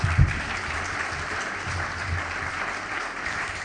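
Audience applauding, a steady dense clapping that fades out near the end.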